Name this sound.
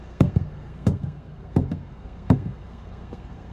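truck tire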